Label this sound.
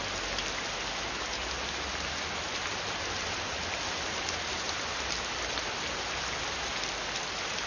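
hiss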